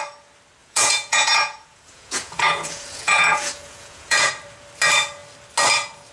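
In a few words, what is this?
anvil hammering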